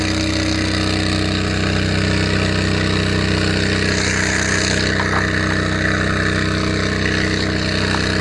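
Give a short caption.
Fire truck's engine running steadily at the scene: a constant deep hum with a faint regular pulse.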